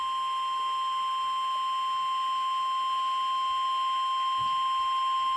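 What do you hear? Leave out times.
NOAA Weather Radio Emergency Alert System activation for a severe thunderstorm warning.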